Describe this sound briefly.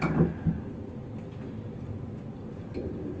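Milwaukee pipe wrench clicking and clanking on a galvanized steel pipe nipple as it is tightened into the wall fitting.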